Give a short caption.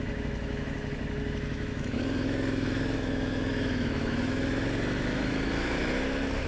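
KTM 1090 Adventure R's V-twin engine running as the motorcycle rides at low speed.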